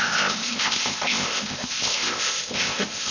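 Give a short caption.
Food sizzling as it cooks, with irregular stirring scrapes and knocks over the steady sizzle.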